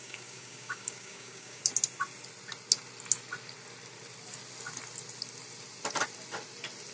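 Battered chicken-and-potato fries frying in hot oil in a pan: a faint sizzle with scattered crackles and pops, and a short cluster of crackles about five and a half seconds in.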